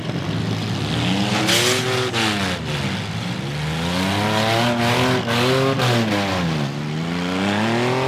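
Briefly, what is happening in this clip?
Several 1990s-and-newer demolition derby cars' engines revving up and down hard, their pitches rising and falling, as they accelerate and reverse on dirt. Sharp knocks of the cars ramming each other cut in.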